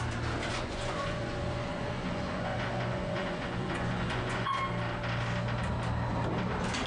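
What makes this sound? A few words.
elevator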